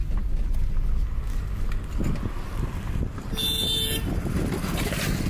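A dense low rumble of traffic and wind, with a brief vehicle horn toot about three and a half seconds in.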